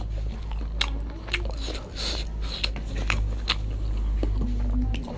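Close-miked chewing of a hand-fed mouthful of rice and curry, with wet mouth clicks and smacks.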